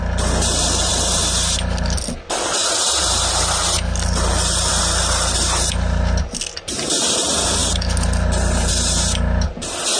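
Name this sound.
airbrush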